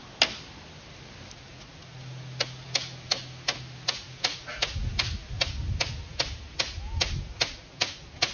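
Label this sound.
tapping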